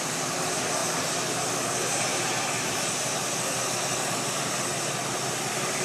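A steady mechanical drone with a low hum, unchanging in level.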